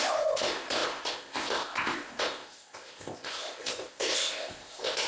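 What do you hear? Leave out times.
Plastic mini hockey sticks clacking against each other and slapping the hard floor in a scramble for the ball, a fast, irregular run of sharp clacks.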